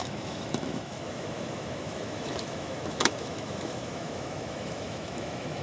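Steady rush of flowing river water, with a few light knocks and rustles from gear being handled on the inner tubes; one sharper click about three seconds in.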